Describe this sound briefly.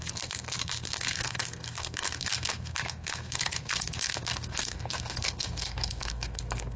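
Foil booster-pack wrapper crinkling and crackling as fingers pull and tear at its crimped seal, a pack that is hard to open. A fast run of sharp crackles.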